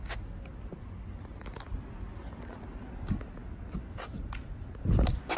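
Skateboard and feet thumping down on grass twice near the end, the first thump the louder. Insects chirp steadily in the background, with scattered light ticks throughout.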